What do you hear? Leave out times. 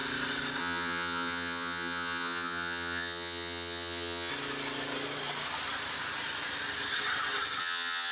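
Small petrol engine running a homemade band sawmill whose band wheels are motorcycle wheels, with a high-pitched squeal from the running blade and drive.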